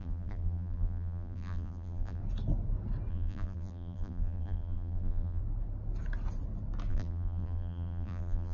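Stiff tarot cards being handled one by one: short clicks and slides as cards are lifted off the deck and laid down on a wooden table, in two clusters about one and a half and six and a half seconds in, over a low steady hum.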